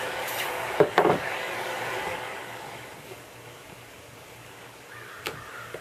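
Hand-held gas torch hissing steadily as a Sawzall blade is heated to hardening temperature, the hiss dying away over the middle. About a second in come two short, loud sizzles as the hot blade is quenched in water.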